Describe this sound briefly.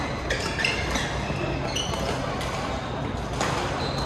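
Badminton rallies in a large hall: a few sharp racket strikes on the shuttlecock.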